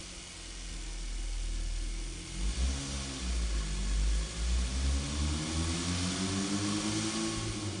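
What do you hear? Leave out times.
Motor vehicle engine revving, its pitch climbing and dropping a few times.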